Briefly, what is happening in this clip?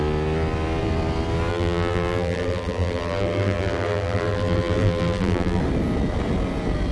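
Ducati Panigale V4's V4 engine heard onboard at track speed in a high gear, with steady wind rush.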